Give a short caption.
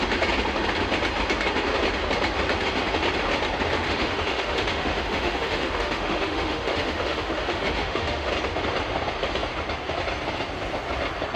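Freight train of container wagons hauled by a DD51 diesel locomotive rolling past, the wagon wheels clattering steadily over the rail joints.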